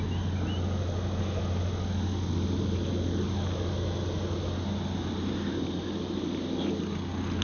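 An engine running steadily, a constant low drone that holds the same pitch throughout.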